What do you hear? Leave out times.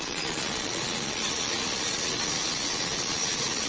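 Lathe running, with a boring bar cutting the bore of a gearbox housing turning on the faceplate: a steady mechanical grinding over the hum of the lathe gearing.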